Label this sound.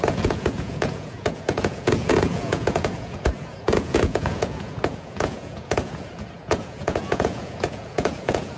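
fireworks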